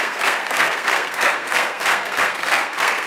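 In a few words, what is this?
audience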